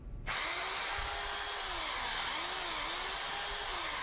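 Oshima K3CN-26 800 W rotary hammer drill switched on about half a second in and running steadily unloaded in plain drill mode, the bit spinning in the air.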